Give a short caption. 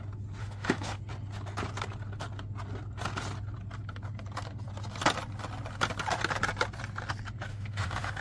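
Blister-carded Hot Wheels cars being handled and hung back on metal store peg hooks.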